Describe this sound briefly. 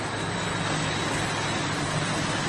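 Automatic filling and capping line for viscous liquid running.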